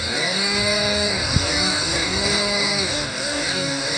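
Several nitro glow-fuel RC model airplane engines running at once, their pitches rising and falling and crossing as the throttles are blipped up and down. There is one sharp click about one and a half seconds in.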